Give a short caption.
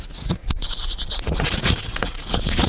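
Paper sheets rustling and crackling as they are handled at a lectern close to the microphone.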